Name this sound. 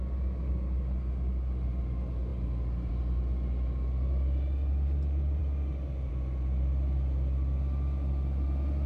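truck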